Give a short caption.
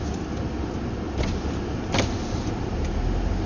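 A 2011 Acura TSX driving slowly, heard from inside the cabin: a steady engine and tyre rumble.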